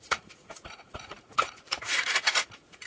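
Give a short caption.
A few sharp metal clanks and taps.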